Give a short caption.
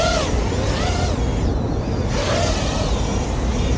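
FPV racing quadcopter hovering close by, its motors and propellers giving a steady buzzing whine.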